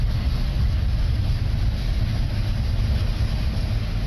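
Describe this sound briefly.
Double-stack container train's well cars rolling past close by, steel wheels on rail making a steady low rumble.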